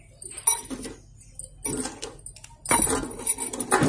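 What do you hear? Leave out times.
Slate pencils clattering and clinking against each other as a hand rummages through a plastic basket of them and gathers a handful, with bangles on the wrist jingling. The rattling comes in several bursts.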